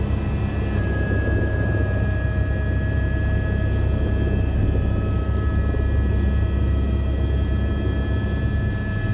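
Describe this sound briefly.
Helicopter in flight, heard from inside the cabin: a loud, steady low drone of rotor and engine.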